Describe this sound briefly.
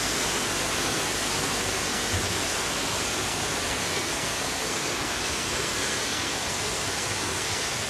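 Waterfall close by: a steady rush of falling water that slowly grows quieter.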